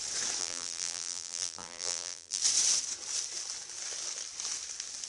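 Air being sucked out of a plastic bag of vegetables to close it airtight: a steady hiss with plastic crinkling, in two long draws with a brief break about two and a half seconds in.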